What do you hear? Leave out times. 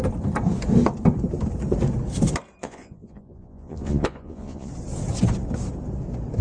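Handling noise from raising a prop tiki hut's roof onto its poles: scattered knocks and clatter over a low rumble.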